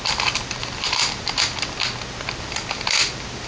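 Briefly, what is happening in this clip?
A homemade cutter cube, a modded 3x3 twisty puzzle, clicking and clacking as its plastic layers are turned quickly to scramble it. The clicks come at uneven intervals, with a few louder clacks among them.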